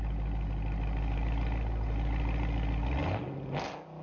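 A Dodge Charger Scat Pack's 392 (6.4 L) HEMI V8 runs loud and steady through an exhaust of DynoMax Race Bullets in place of the mid mufflers, with the factory X-pipe and rear resonators kept. About three seconds in, the engine note drops sharply to a quieter idle, followed by a brief sharp burst near the end.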